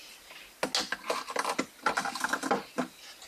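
A run of light plastic clicks and taps from markers being handled, starting about half a second in and stopping shortly before the end.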